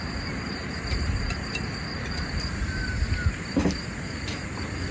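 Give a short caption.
Hand-held lever-type jar opener clicking and scraping as it cuts the tin lid of a glass pickle jar.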